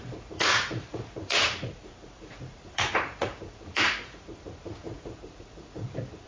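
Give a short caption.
The plastic bottom cover of a Lenovo ThinkPad L450 laptop being pressed home by hand, its clips snapping into place.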